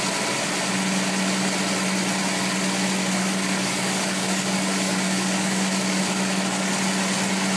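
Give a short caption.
Massey Ferguson 1200 tractor's six-cylinder diesel engine running at a steady working speed while pulling a trailed field sprayer, heard from inside the cab. It makes a constant drone with a strong low hum that dips briefly a few times.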